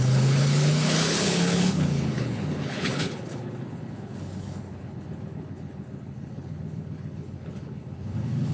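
Turbocharged Ford Mustang engine heard from inside the cabin, pulling hard with its pitch climbing for about two seconds under a loud rush of turbo air. The pitch drops as the throttle lifts, a short hiss follows, and the car runs quietly at low speed. Near the end the engine pulls again and a high turbo whistle rises.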